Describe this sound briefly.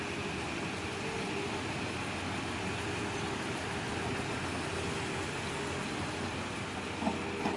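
Heavy diesel excavators running steadily under load.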